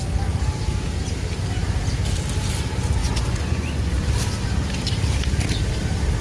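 Outdoor ambience: a steady low rumble with scattered faint clicks and rustles, the sharpest about five and a half seconds in, and a few faint chirps.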